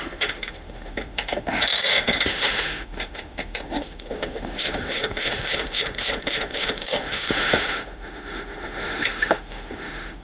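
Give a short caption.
Socket ratchet clicking and metal tools clattering as the spark plug is taken out of a lawnmower engine, irregular clicks with a few louder bursts.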